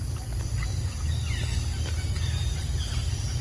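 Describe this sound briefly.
Pig-tailed macaque chewing a mango, with scattered soft clicks of eating over a steady low rumble. Several short falling chirps sound now and then.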